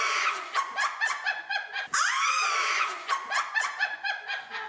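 High-pitched laughter heard twice in almost identical runs. Each run starts with a sharp click and a squeal that rises and falls, then breaks into quick, evenly spaced ha-ha pulses.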